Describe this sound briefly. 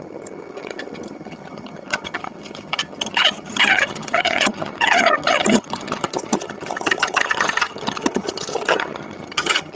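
A ratchet and 26 mm socket clicking and clinking on metal as the oil pressure switch is loosened and unscrewed from a 1999 Honda CR-V engine block.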